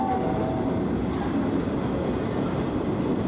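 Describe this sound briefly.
Freight train of autorack cars rolling past at close range.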